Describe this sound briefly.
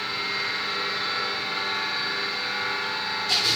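Steady machine hum of workshop equipment, made of several fixed tones.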